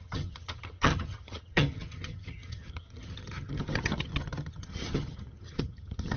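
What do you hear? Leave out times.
Pine tongue-and-groove ceiling panels rubbing and knocking as they are pushed into place overhead.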